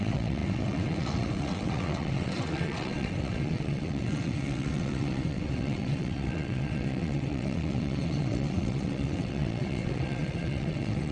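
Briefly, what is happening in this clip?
Empty freight wagons of a train rolling past close by: a loud, steady rumble of steel wheels on rail.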